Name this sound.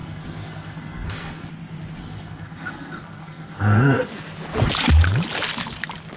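fish splash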